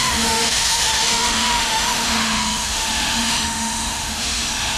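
Goosky E2 200-size electric RC scale helicopter flying low and coming down to land: a steady high motor and rotor whine that wavers slightly in pitch over a low rotor hum, with a rush of air noise about a second in.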